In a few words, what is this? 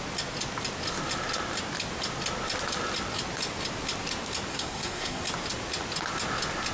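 clock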